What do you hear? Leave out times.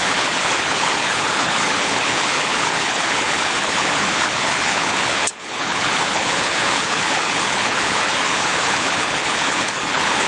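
Steady hiss of rain falling.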